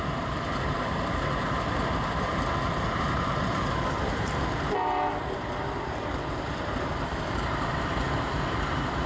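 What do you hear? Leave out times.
Diesel freight locomotives running with a steady, heavy rumble.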